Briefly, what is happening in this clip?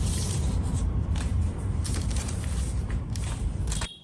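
Baking parchment paper crinkling and rustling in short crackles as sponge cake sheets are handled on it, over a steady low hum.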